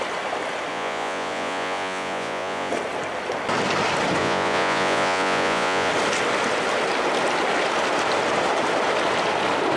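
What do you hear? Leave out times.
Sea water washing and lapping against rocks on a rocky shore, a steady hiss of surf.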